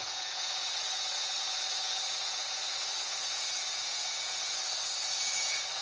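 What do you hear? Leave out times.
Sawmill band saw running and ripping timber as planks are fed through the blade: a loud, steady, high-pitched rushing noise. The sound shifts abruptly a few times.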